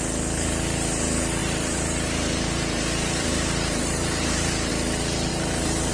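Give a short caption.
Petrol pressure washer running steadily: the engine's even drone under the hiss of the high-pressure jet spraying onto concrete paving slabs. The newly fitted pump is back up to full pressure.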